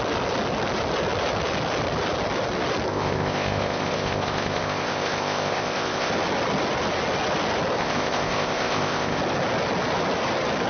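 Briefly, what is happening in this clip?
Onboard sound of a Peugeot race car at speed: the engine running under load mixed with heavy wind rush on the microphone.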